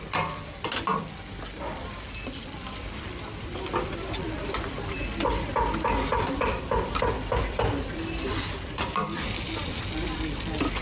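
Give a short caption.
A metal spatula chopping food into pieces on a flat iron griddle.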